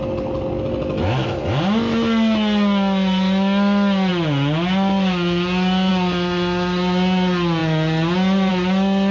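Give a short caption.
Steady engine drone in the background.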